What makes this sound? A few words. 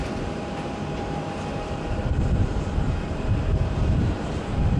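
jet engine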